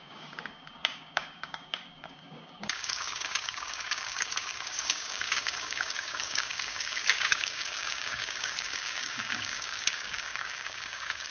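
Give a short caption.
Wood burning in a wood stove, crackling and popping with irregular sharp snaps over a low steady hum.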